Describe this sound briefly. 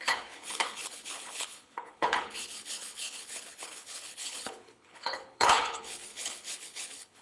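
Hand wire brush with steel bristles scrubbing a spray-arc MIG weld bead on a steel angle-iron bracket in scratchy strokes.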